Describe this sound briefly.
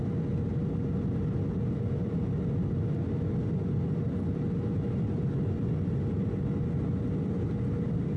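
Cabin noise of an Embraer E190 airliner in flight, heard from a seat over the wing: its GE CF34 turbofans and the airflow make a steady rush with a held drone-like tone running through it, unchanging throughout.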